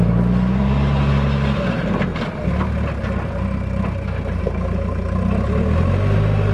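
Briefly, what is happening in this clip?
Diesel engine of a Tata Hitachi TH86 backhoe loader working under load, its revs rising and falling several times as it pushes earth and drives.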